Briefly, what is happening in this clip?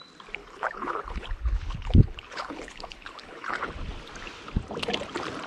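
Kayak paddling.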